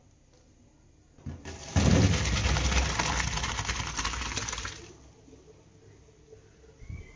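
Boiled mushrooms and their hot water poured from a pot into a bowl in a sink: a loud splashing pour that starts about two seconds in and lasts about three seconds.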